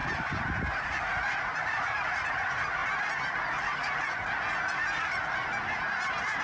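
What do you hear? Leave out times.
A large flock of geese calling in flight: a dense, continuous chorus of many overlapping honks at an even level.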